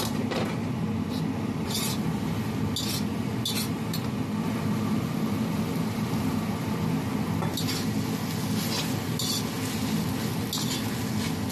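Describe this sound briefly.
Glass noodles stir-frying in a wok: a steady sizzle, with a metal utensil clinking and scraping against the pan as the noodles are stirred and tossed.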